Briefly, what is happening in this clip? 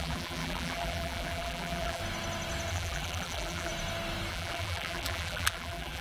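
Cat 573C wheeled feller buncher running steadily at a distance: a constant engine drone with a few held tones.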